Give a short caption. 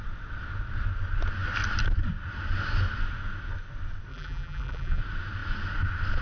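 Skis running through deep powder, recorded on a body-mounted action camera: wind buffets the microphone as a steady low rumble over the hiss of the skis in snow.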